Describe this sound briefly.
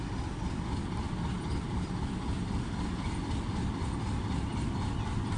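Diesel locomotive running as it hauls a passenger train slowly out of the station, a steady low engine rumble that grows a little louder as it draws closer.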